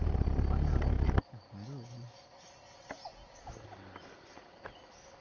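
Low rumble on the microphone that cuts off abruptly under one and a half seconds in, leaving a steady high insect buzz with a few short chirps.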